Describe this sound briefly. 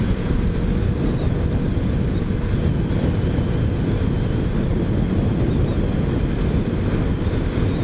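Motorcycle running at a steady cruising speed, its engine note holding even, with wind rushing over the on-board camera's microphone.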